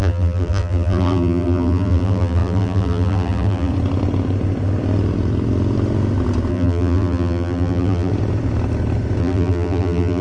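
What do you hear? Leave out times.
Harley-Davidson Street Bob's V-twin idling at a stop with a steady, low, pulsing beat, heard from the rider's seat.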